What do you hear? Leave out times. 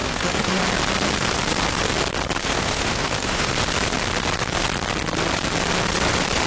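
Yamaha side-by-side's engine at racing speed on dirt, heard from the cockpit under a loud rushing noise of wind and gravel; the engine pitch rises and falls with the throttle, dropping briefly a few times as the driver lifts for corners.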